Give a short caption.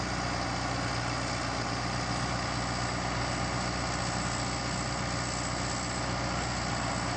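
Caterpillar 130G motor grader's diesel engine running.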